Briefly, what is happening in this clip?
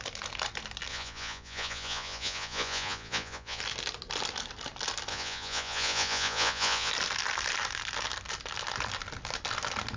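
Thin plastic packaging crinkling and rustling as it is handled and opened, a continuous run of small crackles.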